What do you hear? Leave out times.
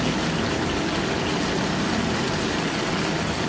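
Pork intestines simmering in adobo sauce in a wide aluminium wok over a stove burner: a steady bubbling hiss, with a low hum coming and going underneath.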